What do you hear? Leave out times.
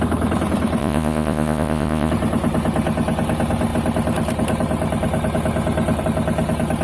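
Lombardini 3LD 510 three-cylinder air-cooled diesel on a Bertolini 417S two-wheel tractor running steadily while driving a rotary tiller.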